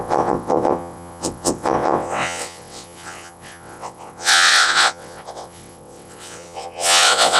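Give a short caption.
Clicks and knocks of hand work fixing an EV charger unit to a brick wall, in two quick clusters.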